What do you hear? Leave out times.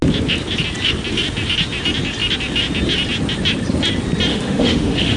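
Low wind rumble on the microphone.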